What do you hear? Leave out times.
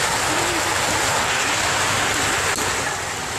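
Metal spatula stirring and scraping spinach and taki fish in a large metal karai, with sharp clicks of the spatula against the pan over a steady sizzle.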